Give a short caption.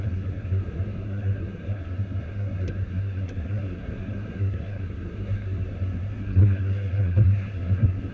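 A car driving slowly over a snow-covered street, heard from inside the cabin.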